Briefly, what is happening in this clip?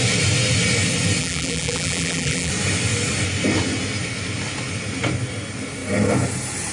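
Steady hiss of steam from an O gauge model steam locomotive.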